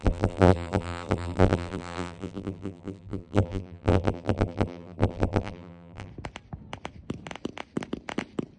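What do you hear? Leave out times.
A 180-shot consumer firework cake firing shot after shot: rapid volleys of sharp pops and bangs from launching and bursting shells, with crackling between them.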